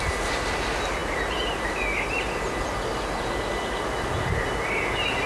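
Outdoor background noise, a steady low rumble, with a few short bird chirps about one and a half seconds in and again near the end.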